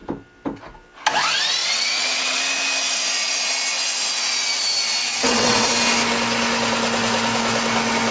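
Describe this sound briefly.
A few knocks of a board being handled.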